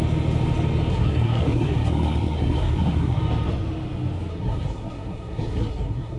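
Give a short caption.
KiHa 120 diesel railcar running along the line, heard from on board: a steady engine drone over the rumble of the wheels.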